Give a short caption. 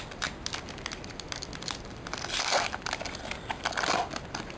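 Foil Pokémon trading card booster pack being torn open and crinkled by hand: a run of irregular crackles.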